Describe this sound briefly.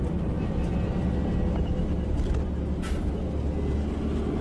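Steady low rumble of a moving vehicle heard from inside its cabin, with indistinct chatter of passengers.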